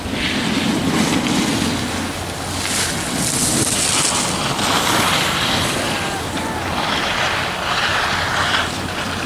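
Wind rushing over the microphone in rising and falling swells over a low rumble, with the hiss of skis carving turns across packed snow.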